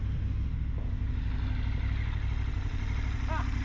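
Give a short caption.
Large adventure-touring motorcycle engine idling steadily close by, an even low rumble.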